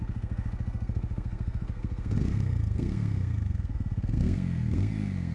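TVS Apache RTR 200 4V's single-cylinder engine, fully warmed up, idling through an aftermarket Akrapovic-branded silencer, then revved in several quick blips from about one and a half seconds in before dropping back to idle.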